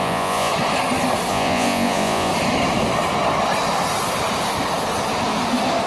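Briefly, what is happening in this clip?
EMU local electric train passing close by at speed: a steady rush and clatter of steel wheels on the rails.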